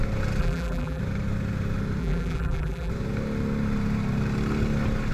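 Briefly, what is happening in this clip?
ATV engine running under way on a dirt trail, its pitch rising and falling several times as the throttle is worked.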